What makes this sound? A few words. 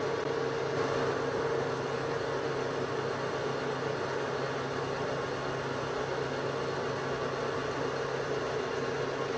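lathe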